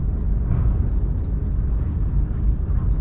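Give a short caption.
Steady low rumble of wind buffeting the microphone, flickering without a break.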